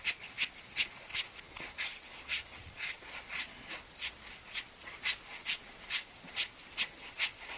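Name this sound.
trading cards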